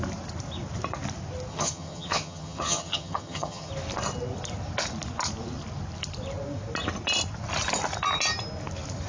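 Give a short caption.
A cleaver chopping freshwater snails on a wooden chopping board: irregular sharp chops and shell cracks, a few at a time.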